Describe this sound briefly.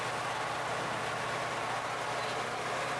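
Steady drone of a small harbour boat's engine under way, with the rush of water from its churning wake.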